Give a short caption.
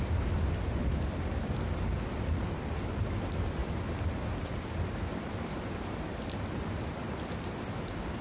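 Heavy rain from a sudden shower pouring down steadily: a dense, even hiss with many sharp ticks of individual drops striking.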